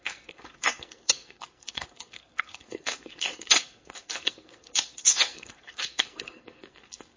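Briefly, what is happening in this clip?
Close-miked eating of oxtail pepper soup: wet chewing, lip smacking and sucking on oxtail meat and bone, with many sharp clicks and crunches.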